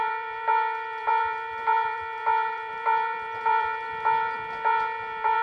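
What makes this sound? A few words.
crossing bell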